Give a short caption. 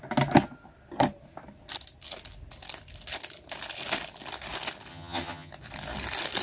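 Food preparation by hand.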